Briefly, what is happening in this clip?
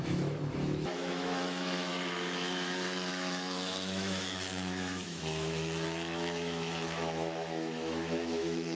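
Speedway bike's single-cylinder engine lapping a shale track, loud throughout. Its note rises and falls again and again as the rider shuts off into the bends and opens up out of them.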